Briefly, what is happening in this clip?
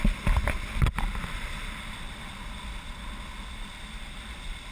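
A wakeboard skimming over lake water with steady spray and wind rushing over a helmet-mounted camera.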